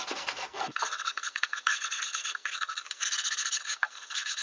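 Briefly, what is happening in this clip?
Sandpaper wrapped on a wooden block rubbed quickly back and forth over a plywood magazine file, a dense run of scratchy strokes. This is hand-sanding to take the rough surface and sharp corners smooth before staining.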